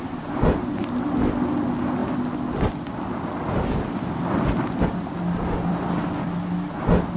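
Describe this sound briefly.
Steady heavy rain with thunder.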